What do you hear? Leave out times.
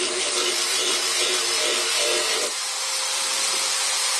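Corded electric drill with a sanding disc running continuously as it grinds the edges of a wooden box.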